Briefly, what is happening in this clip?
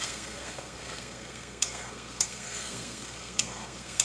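Thick tomato chutney sizzling in a stainless-steel kadai as it is stirred with a spatula.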